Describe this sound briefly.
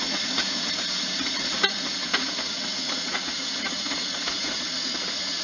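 Electric stand mixer's motor running steadily while kneading yeast dough for pizza.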